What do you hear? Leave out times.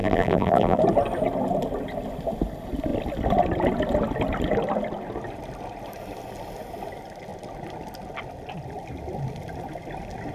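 Underwater sound through a GoPro housing: a steady, muffled rush of water.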